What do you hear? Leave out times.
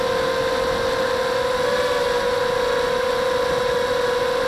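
Brushless motors and 5-inch propellers of an FPV racing quadcopter (SunnySky X2204 2300KV motors, HQ 5x3 props) running at steady throttle, a loud, even whine heard from the onboard camera.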